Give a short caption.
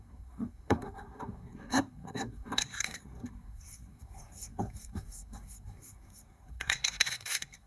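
Metal parts of an Angénieux Retrofocus Type R11 28 mm f/3.5 lens handled and fitted together.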